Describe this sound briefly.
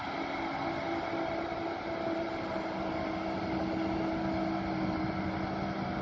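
Krone Big X 630 self-propelled forage harvester chopping grass under load.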